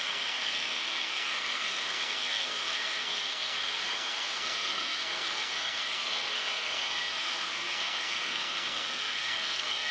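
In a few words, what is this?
sheep shears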